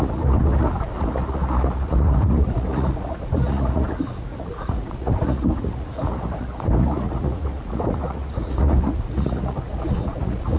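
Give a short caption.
Wind buffeting the microphone in an irregular, gusty low rumble, with sea water lapping against the hull of a small boat.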